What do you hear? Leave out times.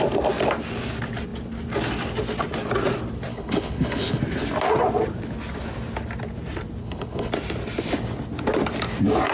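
Handling noise of model jet airframe parts being fitted together by hand: irregular rubbing, scraping and small clicks as the aft fuselage section is slid and pressed into place.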